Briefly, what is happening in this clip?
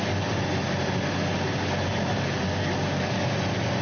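New Holland T7-210 tractor's six-cylinder diesel running steadily under load while pulling a reversible mouldboard plough through maize stubble.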